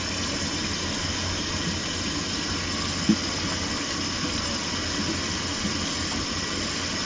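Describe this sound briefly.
Water tap running steadily into a sink.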